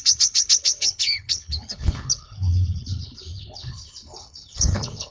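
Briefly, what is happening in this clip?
A caged sunbird singing.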